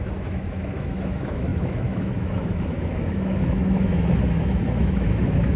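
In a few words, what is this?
motorboat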